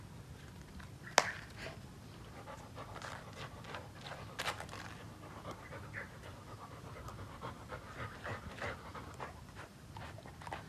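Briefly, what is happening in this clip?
A dog panting in quick, short breaths close by while it sniffs at a crab.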